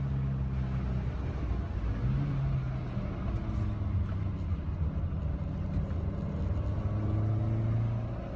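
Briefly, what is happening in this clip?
Alfa Romeo Giulia's four-cylinder engine heard from inside the cabin under hard driving on track.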